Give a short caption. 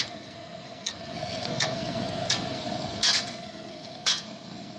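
Metal spatula clacking and scraping on a large steel griddle.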